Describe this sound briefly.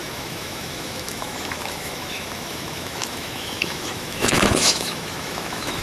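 A beagle making a few faint licking clicks.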